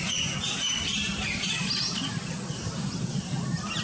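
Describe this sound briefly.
Birds calling in the open: scattered short chirps throughout.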